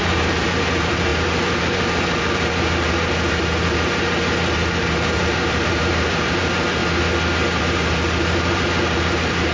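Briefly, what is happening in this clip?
502 cubic-inch big-block V8 on Holley Sniper throttle-body fuel injection idling steadily at about 770 rpm, warmed up and running in closed loop.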